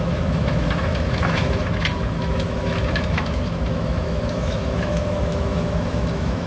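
Diesel locomotive engine of a GE B23-7 running steadily with a low rumble and held tones, while scattered clicks and one sharp knock about one and a half seconds in sound over it.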